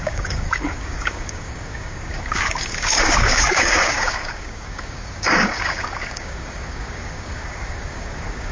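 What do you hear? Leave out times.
Water splashing as a pike is let go by hand at the water's edge.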